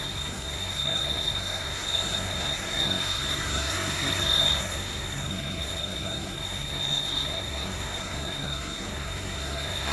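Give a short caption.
Mikado Logo 600 electric RC helicopter in flight: the rotor blades and motor make a continuous whine and whir that swell and sweep in pitch several times as it passes the camera.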